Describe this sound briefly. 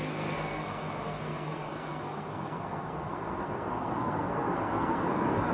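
A motor vehicle running close by.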